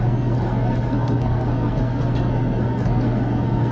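Room tone: a steady low hum under a faint even background, with a few faint small clicks scattered through.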